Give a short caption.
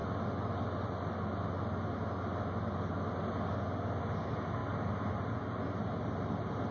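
Steady driving noise of a 1963 Chevrolet Corvair heard from inside the cabin: its rear-mounted air-cooled flat-six engine holding a constant low drone under road and wind noise at an even speed.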